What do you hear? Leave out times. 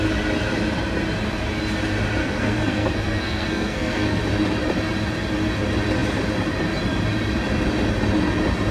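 Freight train of tank cars rolling steadily past at close range.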